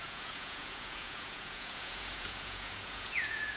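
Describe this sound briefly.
A steady high-pitched insect drone with scattered short bird chirps and a few quick falling whistled calls.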